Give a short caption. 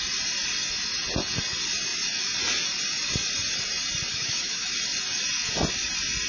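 Steady hiss of pressurised water escaping from a leaking joint in a water-supply pipe, with a few light knocks.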